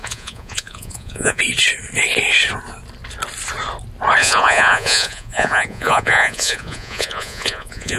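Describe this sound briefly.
Gum being chewed close to the microphone: a steady run of small wet clicks and smacks.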